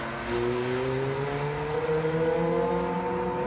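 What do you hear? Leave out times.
Sports car engines revving and accelerating in several short clips cut together, starting with a Nissan GT-R pulling away.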